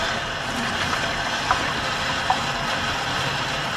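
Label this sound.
hose water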